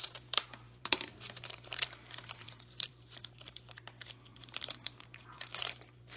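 Clear plastic packaging bag crinkling and crackling in irregular bursts as it is handled and picked open, stopping near the end.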